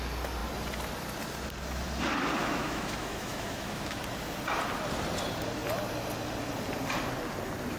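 Outdoor background noise with wind buffeting the microphone, a louder rush of noise about two seconds in, and a few light clicks later on.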